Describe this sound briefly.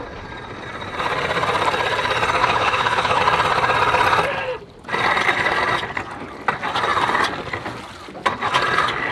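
Evinrude 50 outboard motor being cranked over by its starter without catching, in a few separate attempts that each stop abruptly.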